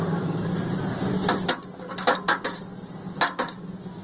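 A string of sharp metallic clacks from serving tongs against the steel chicken tray, starting about one and a half seconds in, over a steady low hum.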